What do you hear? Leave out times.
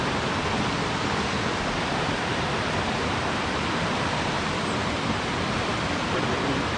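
Steady rushing of flowing water, an even hiss of a river or waterfall at a constant level.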